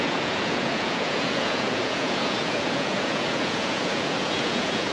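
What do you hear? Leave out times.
Steady rush of ocean surf breaking and washing up onto a sandy beach.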